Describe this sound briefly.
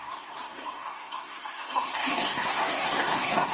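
Toilet being flushed with the water supply shut off, to drain the tank.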